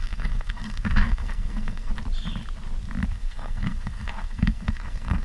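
Footsteps of a hiker walking a forest trail and boardwalk: dull low thuds roughly twice a second, mixed with sharp little clicks and scuffs.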